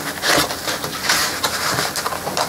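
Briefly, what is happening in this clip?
Stiff card pages of an album being turned by hand: paper rustling, with soft taps and rubs as the sheets are handled and smoothed flat. The rustles come in several longer swells.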